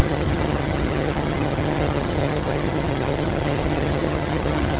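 Diesel locomotives idling at a station platform: a steady low diesel rumble with a constant hum, unchanging throughout.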